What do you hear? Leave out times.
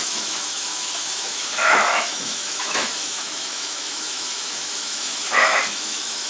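Kitchen tap running steadily into a stainless steel sink, with splashing as macaws bathe under the stream.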